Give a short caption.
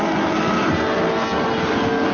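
A field of sprint cars racing on a dirt oval, several engines running hard at once, their pitches rising and falling as the cars come through the turns.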